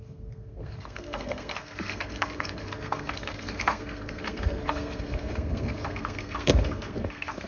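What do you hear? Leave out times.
Oven being opened with an oven mitt.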